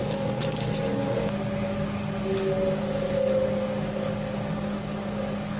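A steady droning hum of several held tones, low and mid-pitched, with the upper tones sliding to new pitches a couple of times: the unexplained "strange noise" that woke the recorder.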